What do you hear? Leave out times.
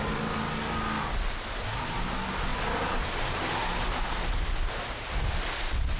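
High-performance speedboat engines revving hard in repeated surges.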